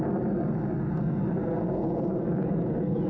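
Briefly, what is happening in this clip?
Loud, steady jet noise from an F-15 fighter flying a low pass.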